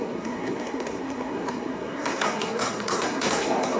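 Typing on a computer keyboard: after a couple of seconds of near silence, a quick run of key clicks starts about halfway through as an editor search is typed.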